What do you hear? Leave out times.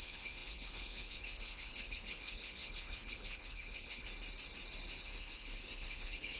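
A chorus of cicadas buzzing loudly in rapid, even pulses.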